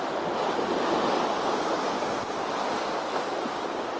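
Sea waves washing in steadily, mixed with strong wind.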